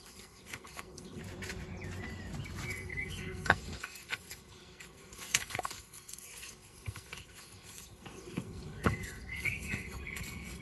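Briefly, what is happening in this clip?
Loose walling stone and rubble being shifted by gloved hands: scraping and rustling, with several sharp clacks of stone on stone. Birds chirp now and then.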